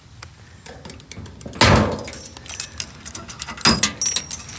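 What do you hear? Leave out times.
Metal hooks and buckles of tie-down straps clinking and clattering as the straps are taken off a car's hood. There are scattered light clicks and two sharp clacks.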